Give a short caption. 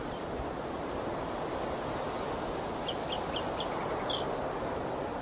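Wind rustling steadily through a green barley field, with bird chirps coming in short quick runs of three or four and a faint steady high tone behind them.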